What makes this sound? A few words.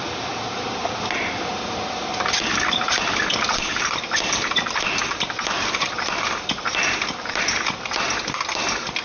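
treadle hammer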